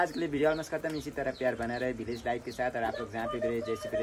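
Speech: people talking close to the microphone, continuously.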